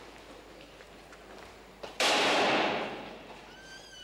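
A barred steel prison gate slams shut: a sudden loud metallic crash about two seconds in that rings on and fades over about a second. A brief high-pitched squeak follows near the end.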